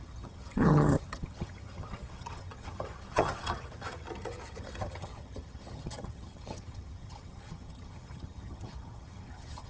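Puppies playing: three short yips, about half a second in, about three seconds in, and near the end, with light scuffling between them.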